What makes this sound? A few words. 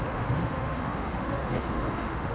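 birds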